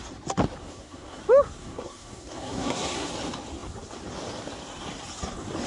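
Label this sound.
snowboard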